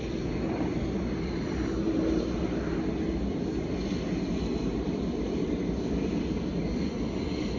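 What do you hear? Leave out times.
Jet engines of a Boeing 747-400 LCF Dreamlifter running at low power.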